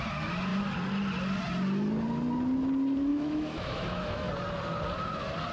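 Drift car engine revving, its pitch climbing for a couple of seconds before dropping off sharply about three seconds in, over tyre squeal and skidding.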